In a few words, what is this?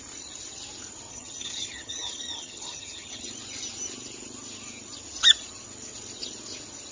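birds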